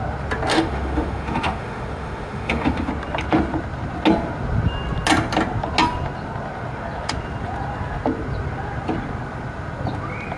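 Irregular sharp metal clicks and clinks of Vise-Grip locking pliers working a drum brake shoe's hold-down spring cup and pin, pressing the cup in against the spring and twisting it to free the pin. The clicks come scattered, with the sharpest ones near the middle.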